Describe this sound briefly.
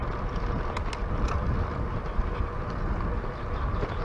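Wind buffeting the microphone over the rolling noise of bicycle tyres on a tarmac lane.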